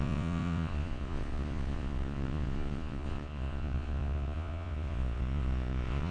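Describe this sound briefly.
Honda NC750X's parallel-twin engine running at road speed, with wind rushing over the microphone.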